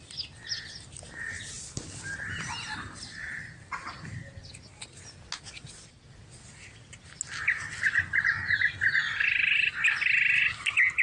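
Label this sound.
bird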